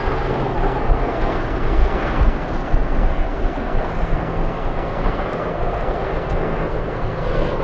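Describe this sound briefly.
Historic Westland military helicopters flying a display pass: a loud, steady drone of engines and rotors, with a low hum and a pitch that shifts as they pass.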